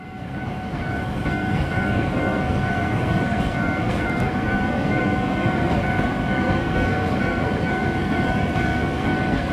Gengsheng Rd., Yuli Township - In the railway level crossing
In the railway level crossing, Train traveling through
Zoom H2n MS +XY